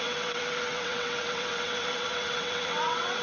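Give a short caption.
Vacuum cleaner running steadily with a high whine, sucking the air out of a large plastic trash bag through its hose.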